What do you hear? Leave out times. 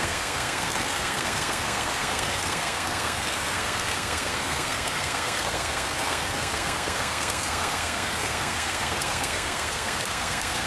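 Steady rain falling, an even hiss with scattered light drop ticks.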